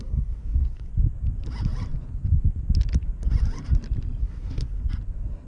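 Baitcasting reel being cranked against a hooked fish in three short spells, each a raspy, zipper-like whir, with a few sharp clicks between them. A steady low rumble on the microphone runs underneath.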